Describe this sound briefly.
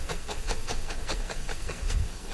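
A barbed felting needle stabbing repeatedly through wool roving into a foam mat.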